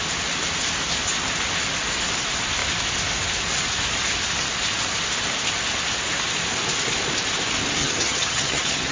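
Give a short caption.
Steady heavy rain falling and running off a house.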